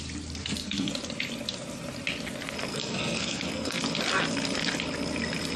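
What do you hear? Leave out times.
Kitchen tap running into a stainless steel sink as raw salmon portions are rinsed under it, with water splashing over the fish and short clicks and knocks of handling.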